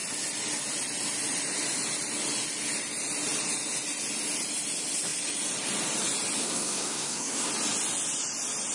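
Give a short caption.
Shaft-straightening machinery running in a rolling mill: a steady, loud hiss with a faint low hum underneath.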